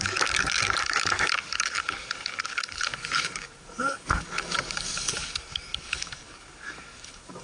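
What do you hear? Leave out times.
Rustling, crinkling and clicking of a tree climber's gear bag and metal carabiners being rummaged through for kitty treats.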